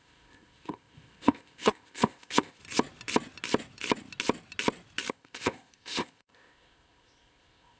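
A cleaver chopping an onion on a wooden chopping board. A sharp knock comes at the start and another about a second in, then a quick, even run of about a dozen strokes, roughly three a second, that stops about six seconds in.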